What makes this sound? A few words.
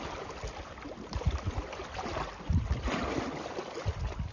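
lapping water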